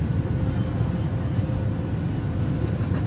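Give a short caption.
Boeing 737 jet engines and rushing air heard from inside the cabin during the climb after takeoff: a steady low rumble with a faint, even hum above it.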